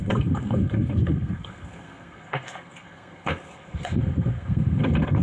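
Water pouring from a plastic bottle into a drinking glass, stopping about one and a half seconds in. Two sharp knocks about a second apart follow.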